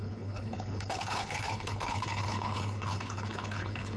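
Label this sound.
pouring drink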